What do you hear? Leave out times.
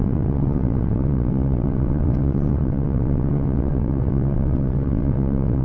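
Steady cabin noise inside a Boeing 737-800 in flight: the hum of its CFM56-7B turbofans and the rush of air over the fuselage, even and unchanging.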